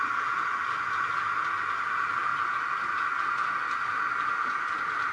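A steady, even whir of background noise that holds the same pitch and loudness throughout.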